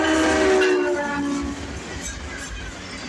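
Freight locomotive air horn sounding one long blast as the lead unit rushes past, its pitch dropping near the end, then cutting off a little over a second in. The rumble and wheel clatter of the passing CN freight train continue underneath and after it.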